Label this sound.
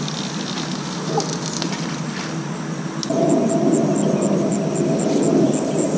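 cricket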